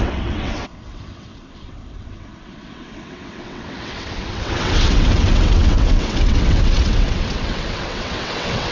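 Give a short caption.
A big heap of burning matches, the flames giving a steady rushing noise, with wind buffeting the microphone in gusts.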